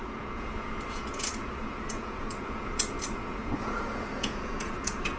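Light, irregular clicks and taps from hand-fitting a 3D-printed stepper motor tower, with its screws and spring ball T-nuts, onto an aluminium extrusion frame.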